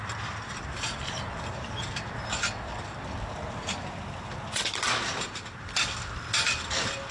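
A .22 air rifle firing a slug: one sharp crack about four and a half seconds in, followed by a few lighter clicks and knocks, over steady outdoor background noise.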